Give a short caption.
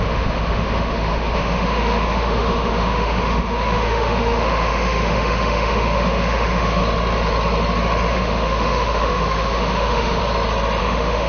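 JCB 3DX backhoe loader's diesel engine running steadily close by.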